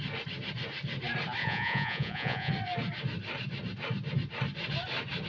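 Sandpaper rubbed by hand in rapid, even back-and-forth strokes over the epoxy-coated plywood hull of a wooden boat, scuffing down an epoxy coat that is too thick before painting.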